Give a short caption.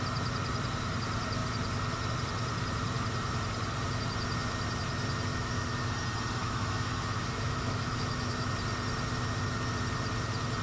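1995 Ford F-150 engine idling steadily, running on without stumbling or cutting out while the cleaned ignition connector is shaken: a sign that the no-spark fault, caused by a dirty connector, is cured.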